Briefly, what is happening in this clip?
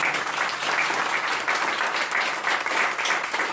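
Small audience applauding, a dense patter of many hands clapping.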